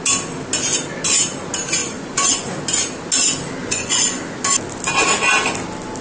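Spatula scraping across a tawa in quick strokes, about two a second, stirring cumin seeds as they dry-roast.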